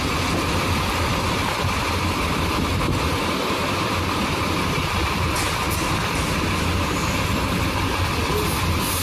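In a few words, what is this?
fire truck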